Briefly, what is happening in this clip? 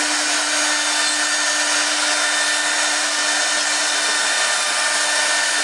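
Four-spindle CNC router carving a wave pattern into a wood board: the spindle motors' steady whine with the noise of the bits cutting the wood, unchanging throughout.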